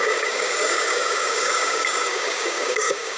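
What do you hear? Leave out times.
Scuba breathing heard underwater: the gurgle of exhaled bubbles from a regulator.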